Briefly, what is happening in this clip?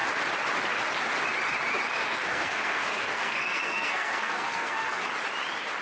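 Audience applauding at the close of a talk.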